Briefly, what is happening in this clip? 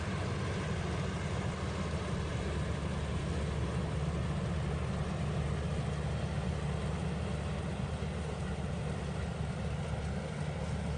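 Kubota rice combine harvester running steadily as it cuts and threshes rice, its diesel engine humming low under a constant machinery din.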